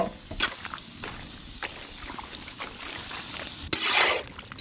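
Thick, wet hand-ground chilli paste being scraped out of a steel bowl onto chopped raw chicken in an iron wok, with soft wet plops and a few small clicks, then a louder wet squishing rustle about four seconds in as the paste-coated chicken is worked.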